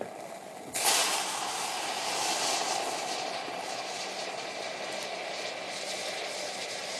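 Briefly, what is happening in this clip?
About 321 g of thermite burning in a steel pipe reaction chamber.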